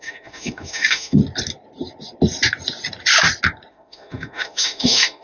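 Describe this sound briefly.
Paper and card being handled on a cutting mat: quick rustles and light taps in two bursts.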